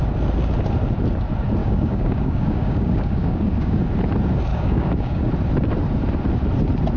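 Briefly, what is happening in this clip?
Steady wind buffeting the microphone of a camera carried on a road bicycle ridden at speed, a low, even rush with no break.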